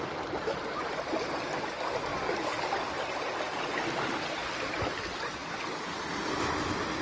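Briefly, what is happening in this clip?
Shallow water running across beach sand in a steady rush.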